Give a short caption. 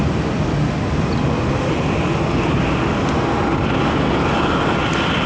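Boeing 737-300 airliner's CFM56 jet engines rumbling as it rolls out along the runway just after touchdown.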